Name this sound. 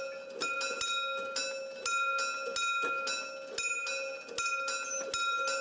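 crossing bell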